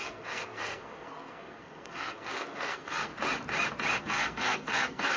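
Cordless drill driving a screw into a wooden boat floor timber, the screw turning into the wood in repeated short pulses about three a second. It pauses for about a second, then carries on.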